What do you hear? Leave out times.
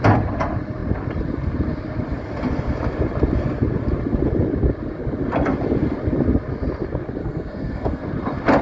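Case 9040B crawler excavator working: its diesel engine runs steadily under hydraulic load.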